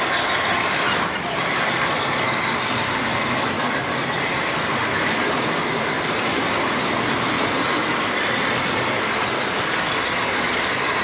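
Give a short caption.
Model trains running on the layout's track: a steady mechanical running noise from the small electric motors and the wheels on the rails.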